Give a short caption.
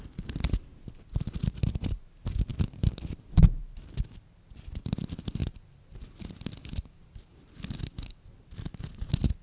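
Fingers scratching and flicking the sequins of a sequin-covered ball held against the microphone: irregular crackly clicks and scratches. It gets louder and heavier.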